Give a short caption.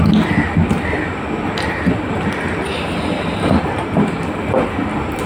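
Close-up eating sounds of a person eating panta bhat (watery rice) by hand from a steel plate: sipping and slurping the rice water, with lip smacks and chewing clicks coming thick and fast.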